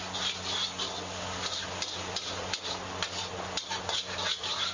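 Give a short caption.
Veg Schezwan noodles sizzling in a hot iron wok while a steel ladle and spatula stir and toss them, scraping and clicking against the wok many times, over a steady low hum.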